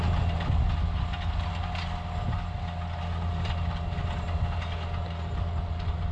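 Challenger MT635B tractor's Sisu 7.4-litre six-cylinder diesel engine running steadily while pulling a nitrogen applicator through the field, a low even rumble with a thin steady whine above it.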